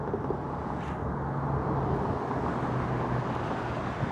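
Boeing 757 jet airliner on final approach heard from a distance: a steady rush of jet engine noise with a low hum, growing slightly louder.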